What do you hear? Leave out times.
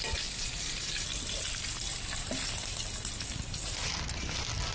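Pork pieces sizzling in a steel pan.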